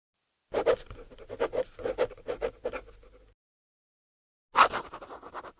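Marker pen writing: faint quick scratchy strokes in two runs. The first lasts about three seconds, then there is a pause of about a second before the second run starts.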